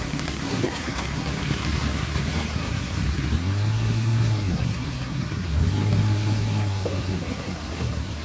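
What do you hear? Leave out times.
Dune buggy engine running under way, its pitch climbing several times as it revs up, over rough jolting knocks from the ride.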